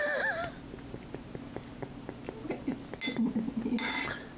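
A brief wavering cry right at the start, then a spoon clinking against a dish a few times, the sharpest clinks in the last two seconds.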